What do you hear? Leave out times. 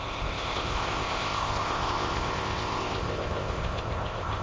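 Vintage farm tractors driving past one after another on a gravel road, their engines running steadily and swelling louder as each one passes close.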